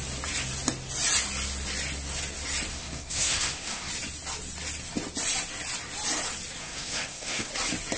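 Wooden spoon stirring thick cake batter in a plastic bowl, wet swishing and scraping strokes about once a second. A low steady hum runs underneath and stops about five seconds in.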